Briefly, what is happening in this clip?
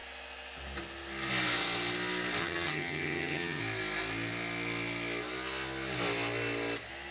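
Vintage East German electric jigsaw cutting curves through thin plywood on a test cut after its repair.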